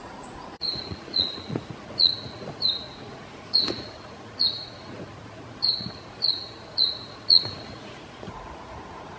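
A forest bird calling about ten short, sharp, high notes, each sliding quickly down, at an uneven pace of roughly one to two a second; they start about a second in and stop near the end.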